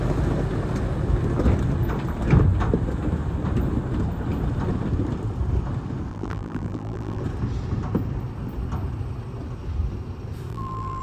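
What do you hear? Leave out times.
Detroit DD15 six-cylinder diesel of a Freightliner SD122 tri-axle dump truck running as the truck manoeuvres.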